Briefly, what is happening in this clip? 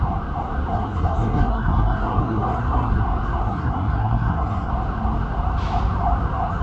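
Emergency vehicle siren in a fast yelp.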